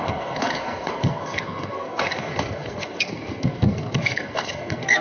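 Men's doubles badminton rally: a quick, irregular string of sharp racket-on-shuttlecock hits, with short squeaks of players' shoes on the court mat.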